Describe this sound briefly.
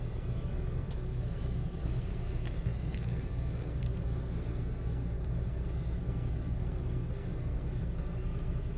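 Steady low rumble of a semi truck's idling diesel engine, heard inside the cab.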